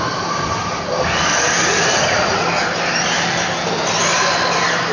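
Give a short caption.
Several 2WD electric RC racing cars running laps, their motors whining and rising and falling in pitch as they accelerate and brake, with voices in a hall behind them.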